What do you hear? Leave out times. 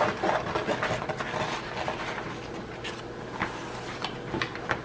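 Rustling and crinkling of a diamond painting canvas's paper cover sheet as hands lift it off the glued canvas and smooth it flat again, with many small irregular crackles.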